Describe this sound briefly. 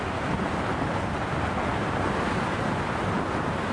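Steady wind rushing over the microphone of a motorcycle moving at highway speed, mixed with road and engine rumble.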